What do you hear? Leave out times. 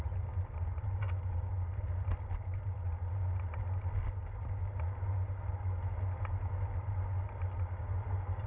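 Low, steady rumble of wind and road vibration picked up by a handlebar-mounted action camera in its housing as a bicycle rolls along.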